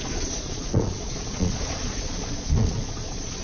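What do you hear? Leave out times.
Mutton broth boiling hard in a large metal pot: a steady bubbling hiss with a few louder low plops.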